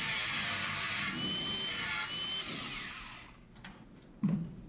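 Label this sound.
angle grinder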